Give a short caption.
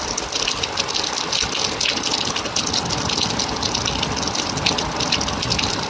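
Rain falling at night: a soft steady hiss with many separate drops ticking irregularly.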